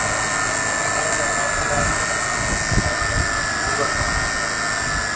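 Steady background noise: a low rumble and hiss with a faint, slightly wavering high whine running through it, and no distinct event.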